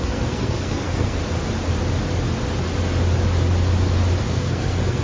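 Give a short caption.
Steady low rumble and hiss of room and microphone noise with a faint steady hum.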